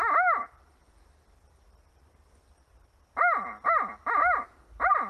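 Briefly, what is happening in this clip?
Barred owl hoots blown on a hand-held owl call: two rhythmic phrases of "who-cooks-for-you" hoots.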